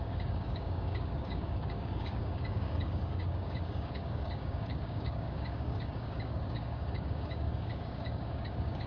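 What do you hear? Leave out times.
Semi-truck diesel engine idling steadily, heard from inside the cab as a low rumble.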